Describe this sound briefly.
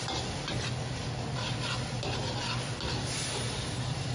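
Metal spatula stir-frying glass noodles, pork and vegetables in a steel wok, the food sizzling.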